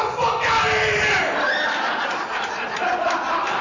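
Comedy club audience laughing and cheering loudly after a punchline, with shouts from the crowd; the outburst is heaviest for the first second and a half, then settles into steady laughter.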